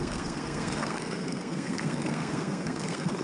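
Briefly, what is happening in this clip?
Sea water sloshing and splashing around a camera at the surface, with small drips and splashes ticking over a steady wash, surf breaking and wind buffeting the microphone.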